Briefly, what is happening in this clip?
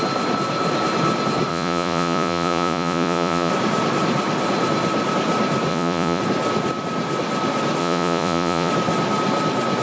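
Helicopter's turbine engine and rotor running, heard from inside the cabin: a steady loud rush with a high whine that slides slowly lower in pitch.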